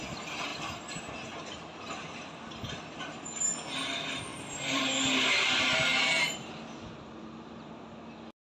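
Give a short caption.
Passenger coaches rolling past on the track, the wheels knocking and clicking over rail joints.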